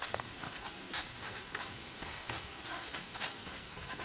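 A pen scratching on paper in a run of short, faint strokes as digits, fraction bars and plus and minus signs are written.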